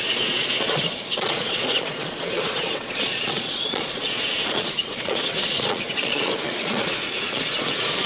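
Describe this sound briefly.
Radio-controlled monster trucks racing on a dirt track: their drivetrains whine as they speed up and slow down, with repeated knocks and clatter as the wheels and chassis hit the ramps and the ground.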